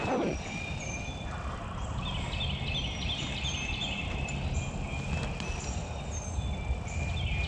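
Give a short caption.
Wild turkey yelping.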